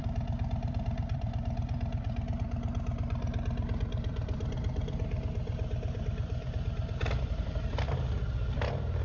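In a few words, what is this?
motorcycle engine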